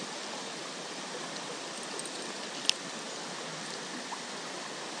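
Creek water running steadily, with a few light clicks near the start and one sharp tick a little past halfway.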